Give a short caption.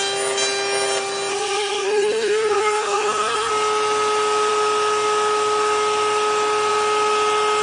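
Router in a router table running with a steady whine as a thin wooden frame side is fed along the fence past the bit, trimming a quarter inch off its side.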